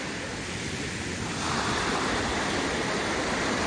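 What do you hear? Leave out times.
Small sea waves breaking and washing up a sand-and-pebble shore.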